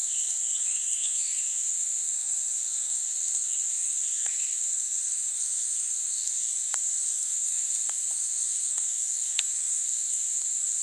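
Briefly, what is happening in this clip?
Steady high-pitched chorus of insects, with short bird chirps scattered through it.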